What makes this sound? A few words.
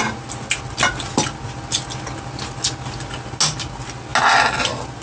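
cutlery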